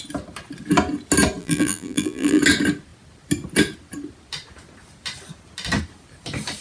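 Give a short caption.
Irregular light clicks and taps of hard parts being handled.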